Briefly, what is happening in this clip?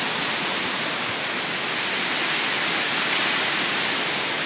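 Steady rushing of a creek in flood, its fast brown water running high over its banks.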